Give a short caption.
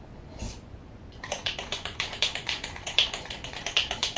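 Rust-Oleum camouflage spray paint can.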